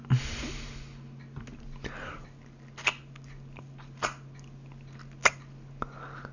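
Close-miked wet kissing sounds: a soft breath, then a run of lip smacks, three sharp ones about a second apart with smaller lip clicks between. A faint steady low hum lies under them.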